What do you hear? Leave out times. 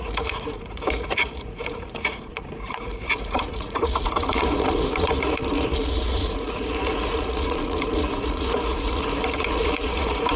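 Mountain bike rattling over a dirt jump track, with many sharp knocks and clatters from the frame and drivetrain on the bumps, over a low rumble of wind on the microphone.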